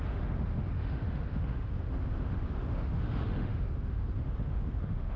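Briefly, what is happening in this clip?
Wind buffeting the microphone of a motorcycle ridden at speed, a heavy, steady rumble with the engine only faintly underneath.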